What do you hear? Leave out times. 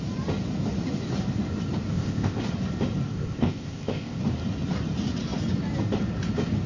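Double-headed steam train pulling out, BR Standard 4MT 2-6-4T and Ivatt 4MT 2-6-0 locomotives with their coaches: a steady low rumble with irregular clanks and clicks from the moving train.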